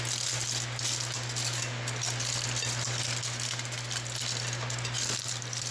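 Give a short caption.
Aluminium foil crinkling and crackling in fits and starts as it is pulled open around freshly air-fried salmon.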